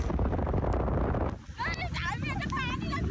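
Loud, steady rushing of a moving vehicle with wind on the microphone. It dips briefly about halfway, after which several high-pitched voices call out with wavering, sliding pitch.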